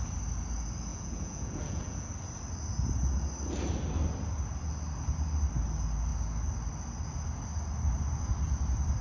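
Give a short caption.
Steady chorus of crickets, one continuous high trill, over a low rumble with a few short knocks from wind and handling on the microphone.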